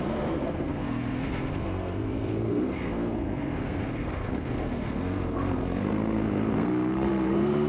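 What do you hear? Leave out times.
Yamaha motocross bike's engine heard from on board, revving up and falling back again and again as the rider accelerates and backs off around the track.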